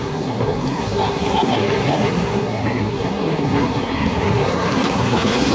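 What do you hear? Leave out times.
Street traffic heard from a moving vehicle.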